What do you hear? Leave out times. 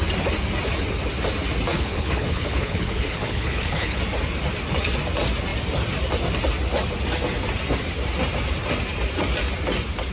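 Vintage steel passenger coaches rolling past on the rails: a steady rumble of wheels with a few faint clicks over the rail joints, slowly fading as the train draws away.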